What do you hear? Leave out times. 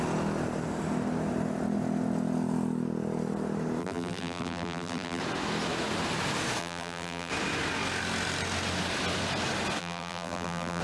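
Busy city street traffic: cars, motorcycles and buses running past.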